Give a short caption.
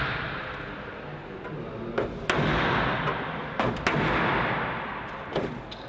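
A hammer drives a chisel against a riveted metal fuselage panel of an Avro Lancaster bomber, cutting the panel free.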